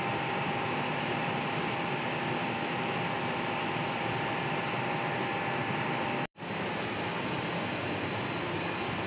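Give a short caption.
Hydroelectric power-house generating machinery running: a loud, steady whirring drone with a few steady whining tones in it, the sign of a unit turning under water flow released from the dam.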